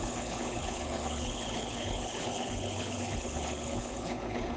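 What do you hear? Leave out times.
Drill press running steadily while a 5/32-inch drill bit cuts through a model steam engine's connecting rod, the final size of a step-drilled hole.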